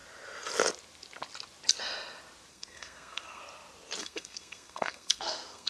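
A person eating spicy ramen noodles close to the microphone: chewing and slurping noodles and broth, with several short louder mouth noises and quieter chewing between.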